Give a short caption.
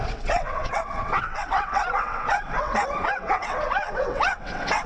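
Several small dogs barking and yipping without pause, many barks overlapping into a steady din.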